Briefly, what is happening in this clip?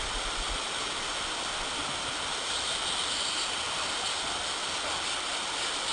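Skis sliding over snow: a steady hiss.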